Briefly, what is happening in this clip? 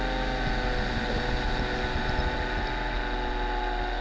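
Paramotor engine and propeller running steadily in flight, a continuous drone.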